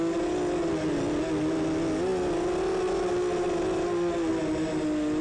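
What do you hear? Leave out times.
ZMR250 racing quadcopter's Cobra 2208 2000 kV brushless motors spinning HQ 5045 props, heard from the onboard camera.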